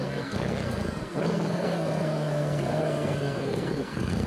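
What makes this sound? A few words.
dog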